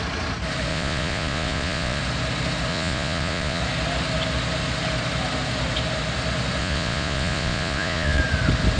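Fire engine's engine running steadily with an even hum. A low rumbling starts near the end.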